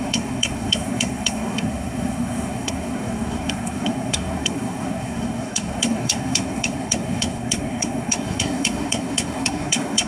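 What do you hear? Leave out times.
Tapping of a toy drill.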